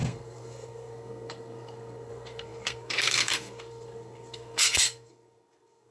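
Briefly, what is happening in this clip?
Glock 22 pistol being reassembled by hand: soft knocks of parts being handled and a brief scrape of the slide going onto the frame.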